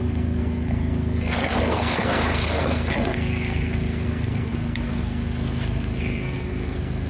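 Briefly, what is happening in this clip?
Steady low motor hum with an even pitch throughout.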